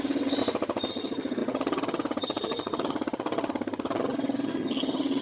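Royal Enfield 350's single-cylinder engine running at low speed under way, its exhaust giving a rapid, even thump.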